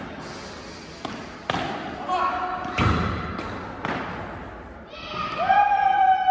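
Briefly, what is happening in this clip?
Padel rally.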